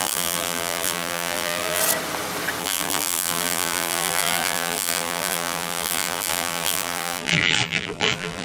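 Small wooden rune discs and a pen-style wood burner handled on a tabletop: scattered light clicks and taps over a steady hiss, with a quick run of louder clicks about seven and a half seconds in.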